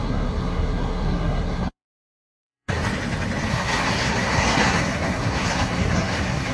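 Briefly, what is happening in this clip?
KAMAZ 43118 6x6 fuel tanker's diesel engine running steadily while the truck pushes through deep snow.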